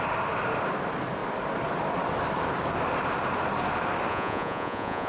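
Steady hum of city street traffic.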